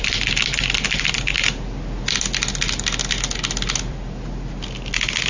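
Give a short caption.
Typing on a TKD Cycle 8 tenkeyless mechanical keyboard.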